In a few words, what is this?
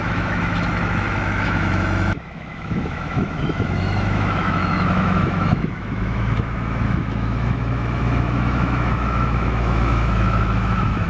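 truck engine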